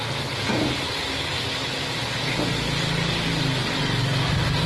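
Steady low hum with a soft hiss from a pot of chopped gourd cooking in oily masala over a gas stove burner, with a faint knock less than a second in.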